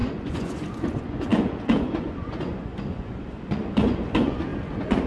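Seibu 40000 series electric train rolling past, its wheels knocking over rail joints in quick pairs of clacks, over a steady running rumble.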